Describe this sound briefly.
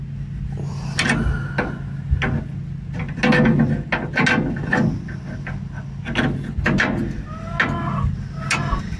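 Irregular metallic clicks and knocks of a spanner working a transmission cooler line fitting on a radiator as it is tightened, over a steady low hum.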